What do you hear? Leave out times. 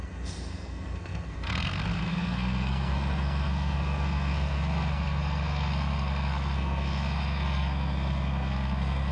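Heavy diesel engines of an excavator loading a dump truck.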